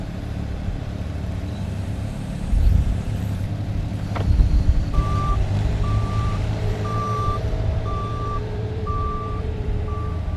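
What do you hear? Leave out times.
Moffett truck-mounted forklift's engine running.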